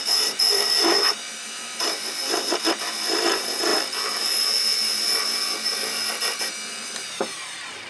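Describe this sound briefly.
Wood lathe running while a turning chisel cuts into a spinning hardwood blank: a steady high-pitched whine with hissing, scraping cuts in repeated passes and short breaks between them.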